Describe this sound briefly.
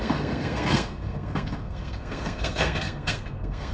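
Scattered knocks and clicks of handling.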